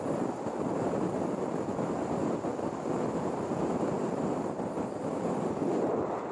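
Wind rushing and buffeting over the microphone of a camera mounted outside a car moving at highway speed, mixed with steady road and tyre noise. It swells briefly about five and a half seconds in.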